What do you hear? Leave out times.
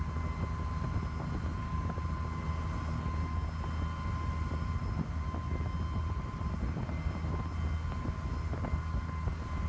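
Boat engine running steadily, a constant low drone with a thin whine above it and some wind noise on the microphone.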